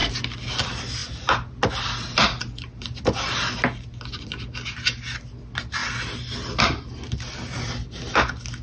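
Cardstock being scored and creased by hand: scraping strokes of the scoring tool along the paper, broken by several sharp taps, the loudest about two and six and a half seconds in.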